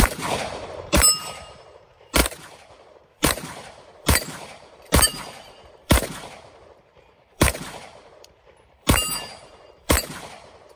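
Walther PPQ semi-automatic pistol fired ten times in slow succession, roughly one shot a second with a couple of longer pauses. A short metallic ring follows a couple of the shots, as steel plate targets are hit.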